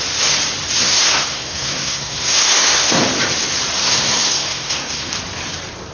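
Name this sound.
burning straw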